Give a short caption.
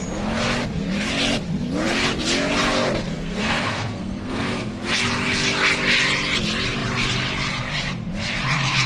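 Unlimited-class Formula Offroad buggy's engine revving hard, its pitch rising and falling over and over as the throttle is blipped, with spinning tyres throwing mud and dirt.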